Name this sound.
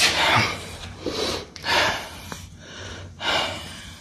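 breathing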